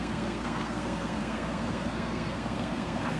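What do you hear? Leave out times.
A JCB 3DX backhoe loader's diesel engine runs steadily under load.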